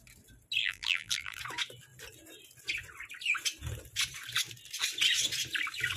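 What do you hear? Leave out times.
A flock of budgerigars chirping and chattering in short, irregular bursts.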